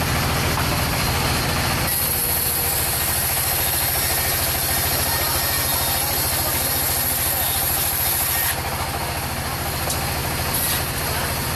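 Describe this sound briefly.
Sawmill band saw running with a steady low drone from its belt drive, and a high hiss as the blade rips lengthwise through a mahogany log.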